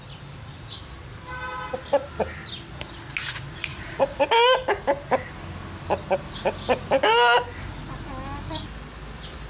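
Roosters clucking, with two louder wavering calls, about four and six and a half seconds in, among scattered short clicks.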